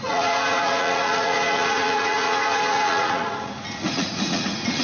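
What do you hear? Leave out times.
Norfolk Southern GE diesel freight locomotive's air horn sounding a series of long blasts and one short blast, several tones at once, the pattern of a grade-crossing warning. Under the horn is the rumble of the locomotives' engines and the train's wheels clattering over the diamond crossing as the train rolls past.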